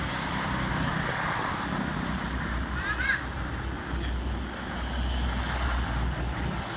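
Wind noise buffeting the microphone over a steady outdoor hiss, with a brief high chirping squeak about halfway through.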